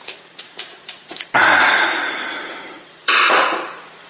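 Lid of a lacquered wooden watch winder box being lifted open on its hinges: a few light clicks, then two sharp knocks, about one and a half seconds in and just after three seconds in, each ringing briefly as it fades.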